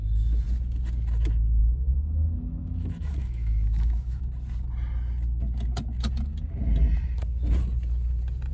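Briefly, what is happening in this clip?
1995 Land Rover Discovery's engine and road noise heard from inside the cabin as it pulls away and drives at low speed.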